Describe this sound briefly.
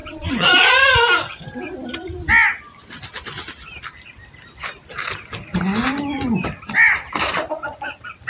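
Goats bleating.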